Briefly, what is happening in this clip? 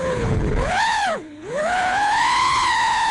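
Wizard X220S racing quadcopter's brushless motors and propellers whining, recorded from on board. The pitch keeps swooping up and down with the throttle, and the sound drops away briefly a few times.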